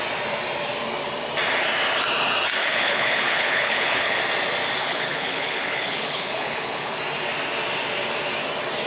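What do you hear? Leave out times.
Tineco Pure One Station cordless stick vacuum running in pet grooming mode, its motor whirring steadily while the grooming brush on the hose is drawn through a dog's coat. A higher rushing sound swells and fades a few times over the steady whir.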